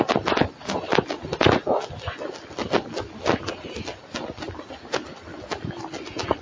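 Footsteps on a dirt and gravel trail, about two steps a second, louder in the first half and fainter toward the end.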